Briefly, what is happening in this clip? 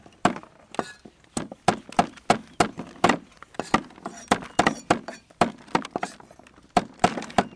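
Raw chicken feet being washed by hand in a metal basin of water, sloshing and splashing.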